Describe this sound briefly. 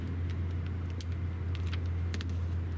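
Light scattered clicks and crinkles of blue self-adhered flashing membrane being pressed and smoothed into a window corner by hand, over a steady low hum.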